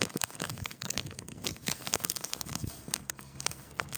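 Plastic candy bag crinkling in hand close to the phone's microphone: dense, irregular crackles and rustles.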